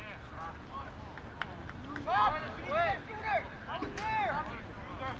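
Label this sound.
shouting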